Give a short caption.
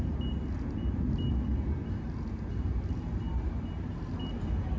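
Steady low rumble of a station ticket hall.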